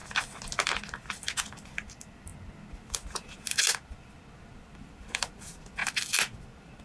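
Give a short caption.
A paper squishy covered in clear tape being squeezed and pressed in the hands: scattered crinkling and crackling of the tape.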